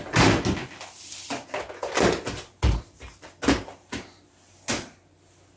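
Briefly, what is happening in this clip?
Irregular clicks, knocks and scrapes of plastic food-storage tubs and lids being handled on a worktop, with a metal ladle scooping cooked meat from a steel pot.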